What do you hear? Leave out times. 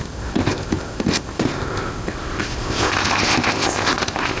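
Hands working sauce into raw chicken pieces in a stainless steel pan, a scatter of small clicks and taps.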